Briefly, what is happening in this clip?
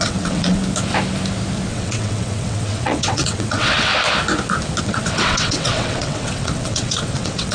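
Typing on a computer keyboard: soft key clicks in irregular runs.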